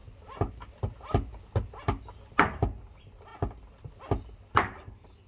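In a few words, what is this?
bicycle pump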